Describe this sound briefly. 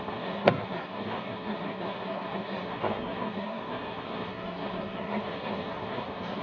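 Steady rumbling noise.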